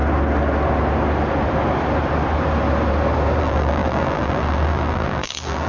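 A single sharp air rifle shot about five seconds in, over a steady low rumble.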